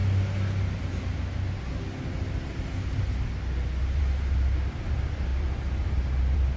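Steady city ambience: an even hiss with a low hum underneath that drops in pitch about halfway through.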